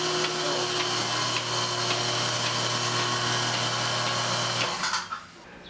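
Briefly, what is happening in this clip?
Bucket milking machine running steadily while it milks a cow: a constant motor hum and hiss from the vacuum system.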